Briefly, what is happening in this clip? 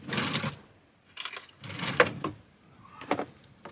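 Clattering and clicking of small hard objects being handled, many separate sharp knocks.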